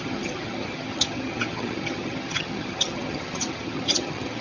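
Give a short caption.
Person chewing food close to the microphone, with irregular sharp mouth clicks and smacks over a faint steady background hum.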